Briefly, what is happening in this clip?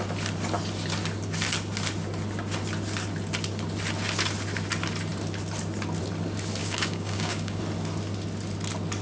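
Flat-coated retriever puppy chewing and tearing at a toy octopus.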